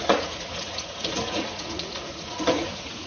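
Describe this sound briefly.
Chira pitha balls deep-frying in hot oil in a kadai: a steady sizzle full of small crackles and pops, with a few sharper knocks of a metal spatula against the pan as the balls are turned.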